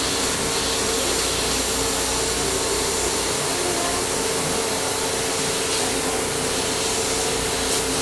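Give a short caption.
Dental surgical suction running, a steady hiss with a constant hum.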